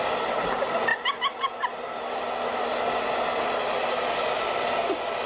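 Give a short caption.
Handheld hair dryer running steadily: a rush of blown air over a constant hum.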